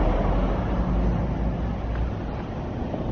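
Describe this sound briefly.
Perkins 404D-22T 2.2-litre four-cylinder turbocharged diesel running at a steady speed inside the closed sound-proofed canopy of a Geminiani silent power pack.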